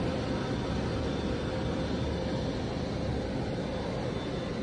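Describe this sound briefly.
Steady road and tyre noise of a car on the move, heard from inside the cabin.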